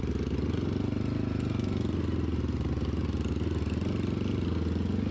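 Motorcycle engine running steadily close to the microphone, holding an even speed without revving up.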